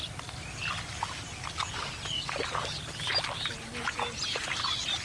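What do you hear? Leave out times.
Many small animals chirping in quick, scattered, overlapping calls over a steady low rumble.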